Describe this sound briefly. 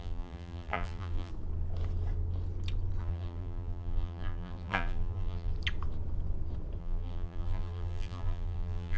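A person chewing and biting food from a Japanese bento box of sushi, sashimi and tempura, close to a clip-on microphone, with irregular small wet mouth clicks.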